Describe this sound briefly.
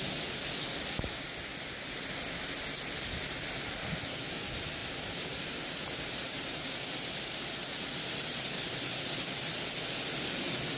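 Heavy rain pouring down onto a street and pavement in a thunderstorm.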